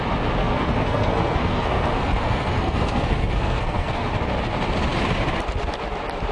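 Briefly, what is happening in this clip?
Storm wind rushing over the microphone and rain striking the vehicle.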